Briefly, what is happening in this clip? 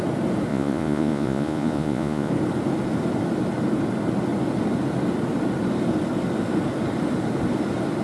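International 1460 combine harvester running steadily as it shells corn: a continuous drone of its diesel engine and threshing machinery.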